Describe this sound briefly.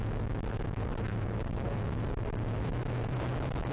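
Wind blasting across the microphone and the steel roller coaster train's wheels rumbling along the track at speed, very loud and steady.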